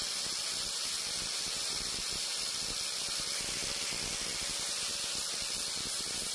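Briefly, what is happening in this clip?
Small high-speed electric rotary tool running steadily and cutting into wood with a hissing whine.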